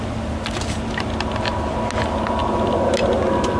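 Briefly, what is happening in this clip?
A jet airliner's engines growing louder as it approaches.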